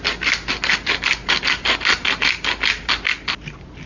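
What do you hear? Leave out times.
A spoon stirring thick yogurt, cucumber and dill in a glass bowl, with repeated clinks and scrapes against the glass.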